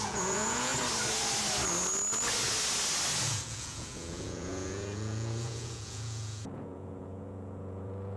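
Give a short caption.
Supercharged HKS GT86's flat-four engine revving up and down as the car drifts.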